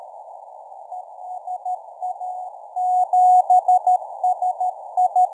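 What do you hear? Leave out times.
LA7SIX 6 m (50 MHz) amateur radio beacon heard as a Morse code tone of about 750 Hz, keyed in dots and dashes over narrow-filtered receiver hiss.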